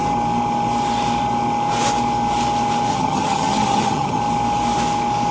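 A steady machine-like hum with one constant high whine, from some appliance or fan running in a small room. A brief rustle of fabric about two seconds in, as a jacket hood is pulled back.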